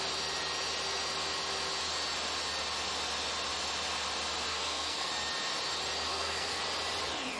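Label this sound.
table saw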